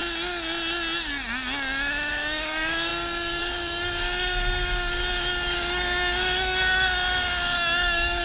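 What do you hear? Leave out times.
Tamiya TG10 Mk.1 radio-controlled car's small two-stroke glow (nitro) engine running at a high, steady buzz.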